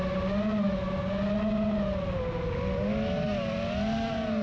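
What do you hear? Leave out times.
FPV racing quadcopter's motors and propellers whining, the pitch rising and falling continuously with the throttle.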